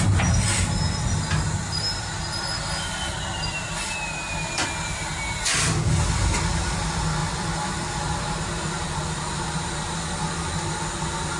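Steam locomotive running, heard from the footplate: a steady low rumble from the engine and wheels, broken by a few sharp knocks, the loudest right at the start and another a little before the middle. A faint squeal falls slowly in pitch for a couple of seconds.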